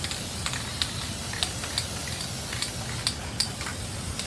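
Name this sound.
spray can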